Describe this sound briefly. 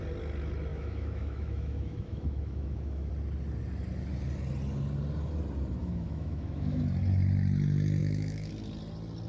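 Road traffic passing close by: cars and motorbikes driving past with a steady engine hum.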